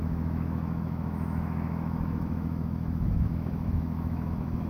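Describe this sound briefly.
Super Manta Ray 3900 series boat's engine running at steady speed, heard as a low, even drone.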